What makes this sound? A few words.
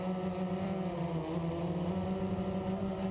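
quadcopter drone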